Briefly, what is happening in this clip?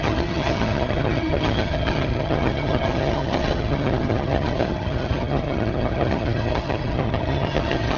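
Freight cars of a long mixed train rolling steadily past, steel wheels clicking over the rail joints with a continuous low rumble.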